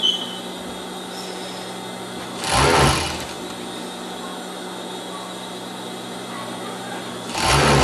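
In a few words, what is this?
overlock machine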